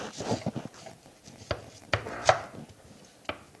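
Large kitchen knife cutting through a hard raw sweet potato and knocking on a wooden cutting board. A short scrape of the blade is followed by a series of sharp knocks, the loudest about halfway through.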